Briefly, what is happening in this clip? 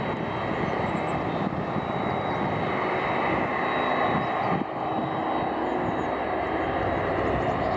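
Jet airliner engines running with a steady rush and a constant high whine.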